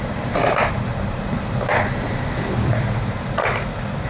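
Plastic tower-of-tracks cat toy clacking as a cat paws at it and knocks its balls around the tiers: a few sharp clacks spread out about a second or more apart, over a low steady hum.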